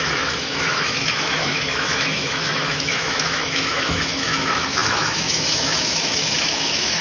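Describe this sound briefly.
Water running steadily from a bathtub's faucet or shower into the tub.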